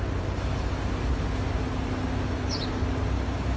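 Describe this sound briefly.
City street traffic.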